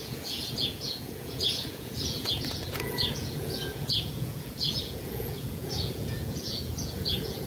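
Small birds chirping: short, high chirps repeating irregularly, about two a second, over a steady low background hum.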